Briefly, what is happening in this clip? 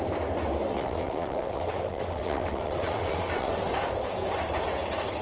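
Mine-train roller coaster running on its track: the steady, loud rumble and clatter of the ride train's wheels heard from a seat on the train.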